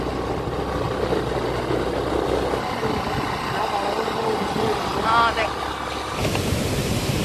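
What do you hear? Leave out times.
A moving vehicle with a low, steady engine hum.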